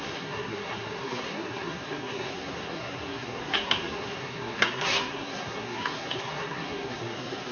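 Bead roller's dies rolling a bead into a sheet-metal panel: a steady mechanical rumble with a few short clicks and squeaks about four and five seconds in.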